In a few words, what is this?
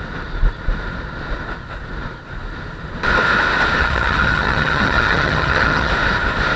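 wind and water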